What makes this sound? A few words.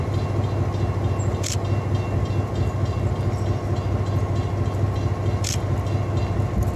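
diesel locomotive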